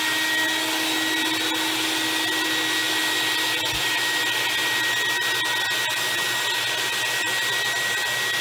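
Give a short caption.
Vacuum cleaner running steadily as its hose nozzle sucks hair clippings off a sink: an even rush of air with a constant high whine.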